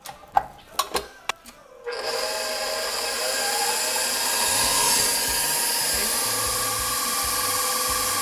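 A few knocks and clicks as the bowl and wire whisk are set on a KitchenAid stand mixer. About two seconds in, the mixer's motor starts and runs with a steady whine, its pitch rising at first as it comes up to speed, whipping egg yolks and sugar.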